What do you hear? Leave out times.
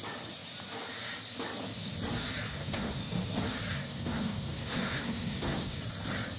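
Steam locomotive GR319 hissing loudly with escaping steam.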